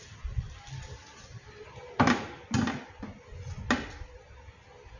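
Kitchen clatter while raw chickens are cut up and deboned: three sharp knocks of a knife against the cutting board and metal trays in the middle, over faint handling noise.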